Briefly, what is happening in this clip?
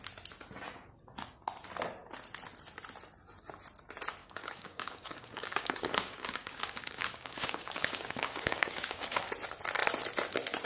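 A crinkly plastic biscuit wrapper crackling and rustling in irregular bursts as a hand digs biscuits out of it, with biscuits dropping into a plastic bowl.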